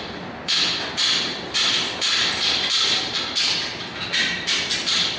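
A quick, uneven run of a dozen or so sharp knocks or taps, two to three a second, starting about a second in, likely from work on the sofa being assembled.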